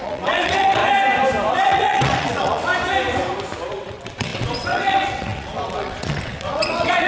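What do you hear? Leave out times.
Players' voices calling out in a large, echoing sports hall, mixed with the thuds of a futsal ball being kicked and bouncing on the wooden floor.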